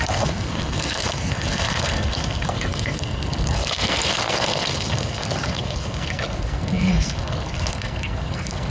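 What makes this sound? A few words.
water pouring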